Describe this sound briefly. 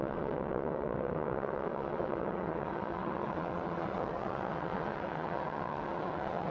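Boeing 747-400 jet engines running as the four-engined airliner taxis slowly on the runway.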